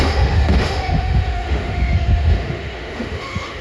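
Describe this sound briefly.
E231 series EMU wheels clacking over rail joints as the train pulls in.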